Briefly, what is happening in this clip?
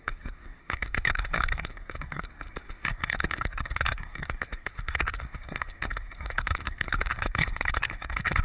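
Mountain bike ridden over rough ground.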